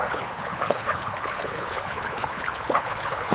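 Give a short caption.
Domestic waterfowl calling, honks and quacks in short scattered bursts.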